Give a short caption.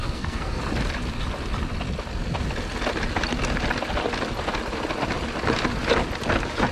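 Wind buffeting the microphone as a Scor 4060 Z ST electric mountain bike rides down rough singletrack, with the tyres going over dirt and rock and the bike rattling and knocking over the bumps.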